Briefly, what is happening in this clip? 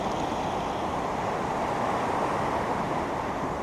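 Ocean surf breaking and washing up a sandy beach, a steady, even wash of waves.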